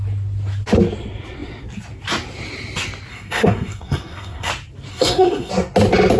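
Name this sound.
handling noise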